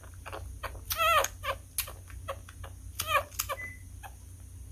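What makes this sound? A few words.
puppy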